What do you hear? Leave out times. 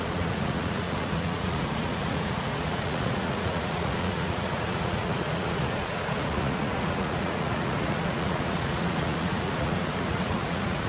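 River waterfall and rapids: whitewater pouring over rock ledges in a steady, unbroken rush.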